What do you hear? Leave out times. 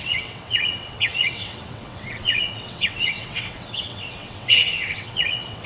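Small birds chirping and twittering, many short quick calls over a faint steady background hum.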